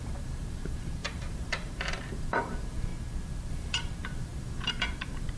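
Scattered light metallic clicks and clinks of pump parts being handled: a leg bracket and through bolts being picked up and set against the diaphragm pump's outer chamber.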